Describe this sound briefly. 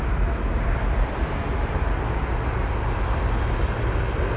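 Lockheed C-130H Hercules taxiing, its four Allison T56 turboprop engines and propellers running in a steady low drone.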